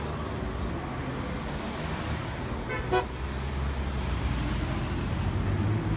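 Cars passing on the road with a steady low rumble, and one short car horn toot about three seconds in.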